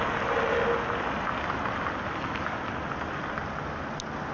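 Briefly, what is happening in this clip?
Steady outdoor background noise, an even hiss and rumble with no voices.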